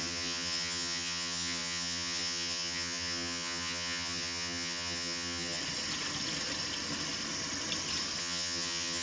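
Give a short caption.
Water running steadily from a kitchen tap into a sink, with a few faint clicks and knocks in the basin.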